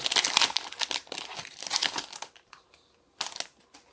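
Foil Pokémon trading-card booster pack wrapper crinkling as it is torn open and the cards are pulled out: dense crackling for the first two and a half seconds, then a short rustle near the end.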